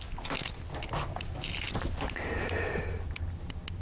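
Fountain pens being handled and set down: a string of small clicks and taps, with a brief soft rustle in the middle.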